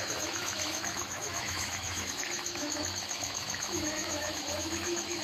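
An insect's steady, high-pitched trill, pulsing evenly about four or five times a second, over low background noise.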